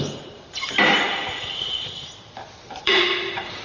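Sharp metal clanks and knocks with a short ring, from the heavy milling machine head and its crane being handled on a steel workbench. The two loudest hits come about a second and about three seconds in, with scraping between them.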